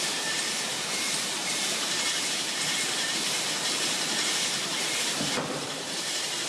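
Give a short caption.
A shrink-sleeve labelling line and its heat-shrink tunnel running, giving a loud, steady hiss over a faint steady hum.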